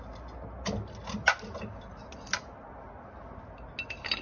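Metal clinks and taps of Morris Minor rear drum-brake springs and shoe parts being handled and set down on a concrete floor: a few separate sharp clicks in the first half, then a quick cluster of clinks near the end.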